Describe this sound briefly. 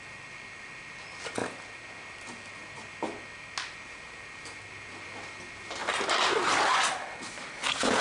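Footsteps crunching over broken concrete and debris littering the floor of an earthquake-damaged house.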